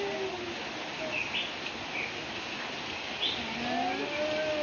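A baby's drawn-out coos and babbling, over a steady hiss with short high bird chirps.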